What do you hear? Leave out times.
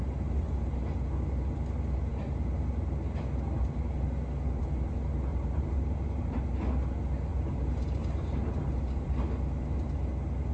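Steady low rumble of a moving train heard from inside a carriage of the Tsugaru Railway stove train, the wheels running on the rails, with a few faint clicks.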